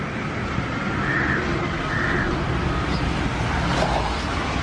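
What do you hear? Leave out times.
Steady rumble of road traffic, with short bird calls now and then, a few of them in pairs.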